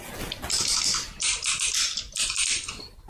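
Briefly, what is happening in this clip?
Computer keyboard typing: faint, irregular runs of key clicks, a few keystrokes at a time with short pauses between.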